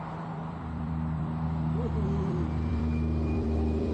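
Car engine idling with a steady low hum, getting louder about a second in.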